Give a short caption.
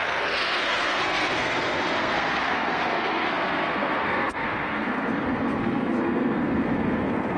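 Military jet aircraft flying past low.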